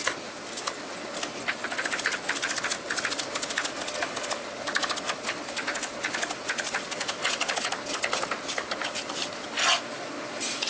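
Ordinary kitchen knife rapidly chopping onions on a wooden cutting block, quick sharp knocks several times a second. The chopping thins out a little after nine seconds in, giving way to a brief rustling noise.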